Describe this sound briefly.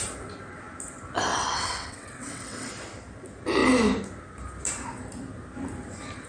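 Cooked prawn and crab shells being peeled and cracked by hand.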